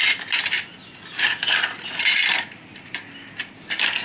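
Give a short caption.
Toy boats and a toy car being picked up and knocked together: four or five short bursts of light clinking and clattering of small hard objects.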